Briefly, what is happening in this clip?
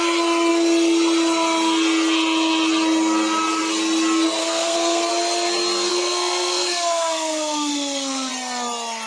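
Handheld electric router cutting a carved pattern into a wooden panel, its motor whining steadily.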